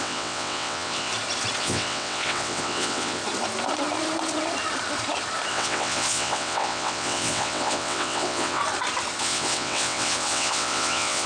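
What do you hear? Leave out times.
Birds at a pond carrying on, with faint calls now and then.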